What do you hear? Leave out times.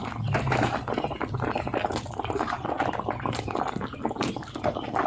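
Coconut-milk curry bubbling and spitting in a wide metal wok over a wood fire: a dense, irregular run of small crackles and pops.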